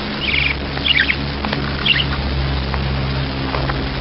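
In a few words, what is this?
budgerigar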